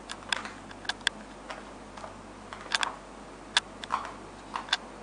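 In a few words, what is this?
clicking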